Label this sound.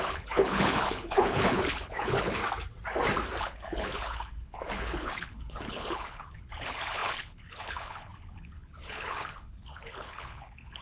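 wading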